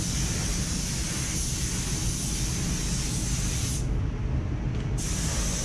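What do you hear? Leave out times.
Gravity-feed spray gun spraying paint: a steady hiss of air and atomised paint that breaks off briefly several times as the trigger is released.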